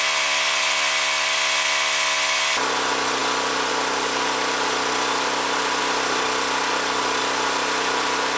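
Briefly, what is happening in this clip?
A small engine runs steadily throughout.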